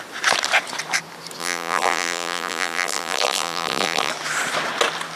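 Scattered sharp clicks and crackles of a camera being handled among pine branches, the loudest pair about three seconds in.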